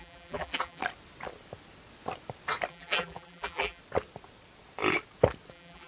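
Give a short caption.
Close-miked mouth sounds of a person drinking an iced drink from a glass jar: a string of short gulps and swallowing clicks.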